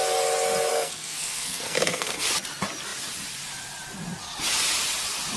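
A steam-train whistle sounding a steady chord for about the first second, then steam hissing, louder again from about three quarters of the way through, with a few light knocks.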